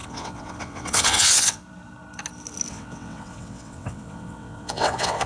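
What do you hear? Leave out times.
Hard plastic pieces of a Galoob Micro Machines Boomtown playset clicking, clacking and rattling as they are handled and moved, in irregular sharp clicks and short rattles.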